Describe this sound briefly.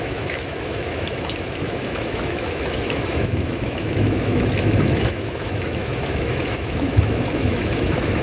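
Steady heavy rain falling, an even hiss with no letup.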